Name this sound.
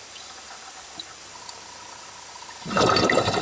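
bubbling water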